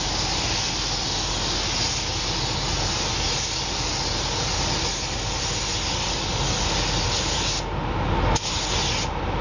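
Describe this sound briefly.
Pneumatic paint spray gun hissing steadily as paint is sprayed.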